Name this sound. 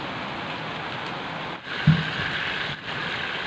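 water, grater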